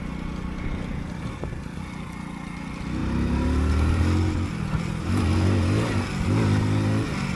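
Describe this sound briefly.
Hero Splendor motorcycle's single-cylinder four-stroke engine revving up and easing off in quick surges as it is ridden over rough ground.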